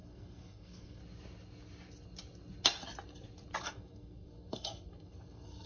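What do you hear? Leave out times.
Metal tongs clinking against a ceramic plate and a cast-iron skillet while pieces of browned pork are moved into the sauce.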